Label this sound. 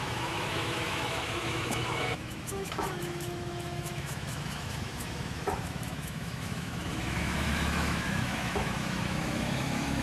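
street ambience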